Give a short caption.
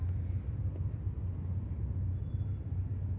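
Steady low outdoor rumble of street traffic, with faint distant voices now and then.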